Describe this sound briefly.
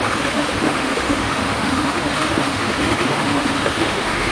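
Steady rushing and trickling of a shallow stony river, heard through a camera submerged in the current.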